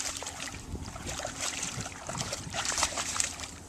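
A Weimaraner's legs splashing as it wades through shallow lake water: a run of irregular splashes and sloshes that thin out near the end.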